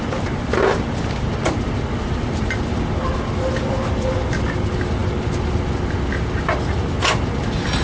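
Propane furnace burner running with a steady low rumble, broken by a few sharp metallic clinks and knocks as a tool works at the furnace mouth around the heating steel slab.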